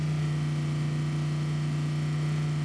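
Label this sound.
race car engine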